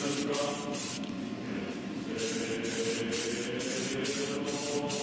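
Paint being sprayed onto plastic model car parts in short hissing bursts, about ten of them with a pause of about a second early on, over a steady hum.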